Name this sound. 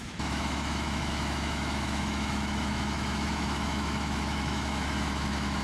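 diesel engine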